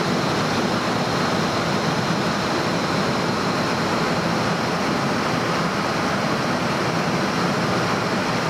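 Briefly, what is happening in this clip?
Steady rushing noise inside a Boeing 747-400 cockpit in flight: airflow around the nose and the cockpit air conditioning, with a faint high steady whine.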